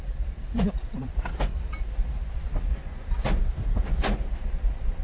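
Low, steady rumble of a car creeping forward at low speed, heard from inside the cabin, with several sharp knocks, the loudest two a little before and after the middle.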